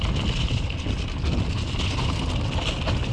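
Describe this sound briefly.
2018 Giant Stance 2 mountain bike being ridden over a dirt trail: steady tyre crunch and rattle, with wind rumbling on the microphone.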